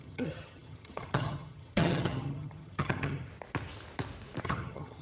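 A football kicked at a Torwand goal wall: a sharp kick, then the loudest thud about two seconds in as the ball hits the wall, followed by several lighter bounces on the hard studio floor.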